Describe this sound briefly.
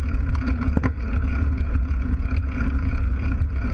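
Steady loud rumble of a mountain bike's knobby rear tyre rolling and wind buffeting, heard from a camera mounted right at the rear wheel, with a few sharp knocks along the way.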